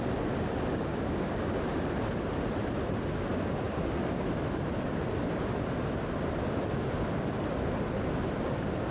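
Fast-flowing river water rushing over a riffle: a loud, steady rush with no breaks.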